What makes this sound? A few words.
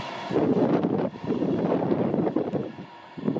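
freight train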